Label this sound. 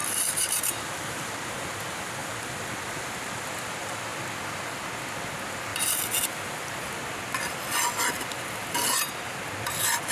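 fire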